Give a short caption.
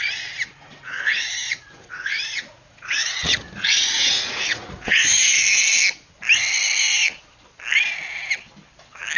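Newborn piglet squealing in distress while being held and having its splayed hind legs tied.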